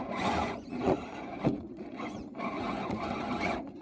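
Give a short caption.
Onboard sound of an electric RC rock crawler: its motor and gear drivetrain whining in stop-start bursts as the throttle is worked.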